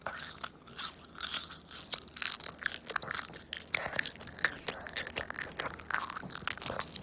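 Candy crunched and chewed between the teeth right at the microphone: a quick, irregular run of crisp crunches.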